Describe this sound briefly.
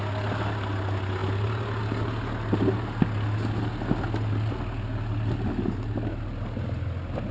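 Toyota Land Cruiser 80 Series engine running steadily at low revs while it crawls over a steep rocky track.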